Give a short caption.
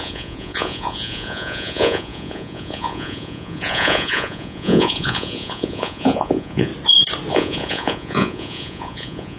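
Chicken feet being eaten by hand: irregular crunching and chewing on the small bones and cartilage, with scattered sharp clicks.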